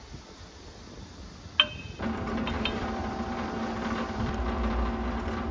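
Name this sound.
drill press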